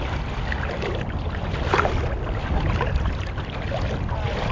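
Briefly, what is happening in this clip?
Water splashing and slapping against the hull of a small Banshee sailing dinghy under way, with a few louder splashes, over a steady wind rumble on the microphone.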